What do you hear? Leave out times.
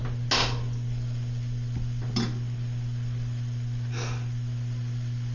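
Metal spoon clinking and scraping against a stainless steel skillet while stirring shrimp and couscous.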